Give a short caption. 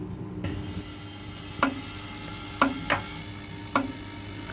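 Truma Trumatic S 3002 gas heater crackling faintly as its flame is turned down from full.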